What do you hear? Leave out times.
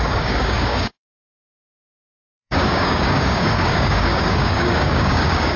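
Water cascading over a stacked-stone fountain wall into its basin: a steady rushing splash.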